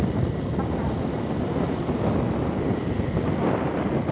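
Wind rushing over the microphone of a moving motorcycle, with the engine running steadily underneath.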